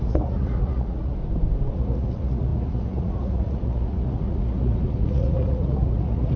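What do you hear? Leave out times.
Open-air ambience: a steady low rumble with faint, distant voices now and then.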